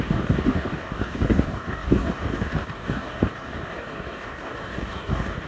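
Vehicle engine idling steadily, with irregular low rumbles over it that ease off somewhat in the second half.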